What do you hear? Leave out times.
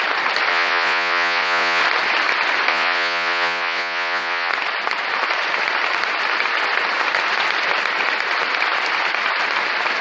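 A large audience applauding steadily and at length, with slight swells and dips.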